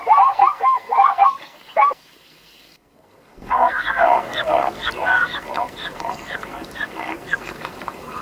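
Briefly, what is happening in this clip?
Plains zebras barking.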